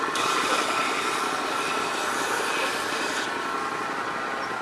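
Belt sander running, with the end of a wooden dowel pressed against the moving sanding belt for about three seconds; this adds a harsh, hissing rasp as the end is squared off. Near the end the sander's sound eases off and drops in pitch as it winds down.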